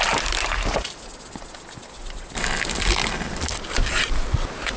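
Water pouring from a jug into a metal camp pot for the first second. After a short pause come a few light clicks and scrapes of a knife cutting small potatoes in a pan.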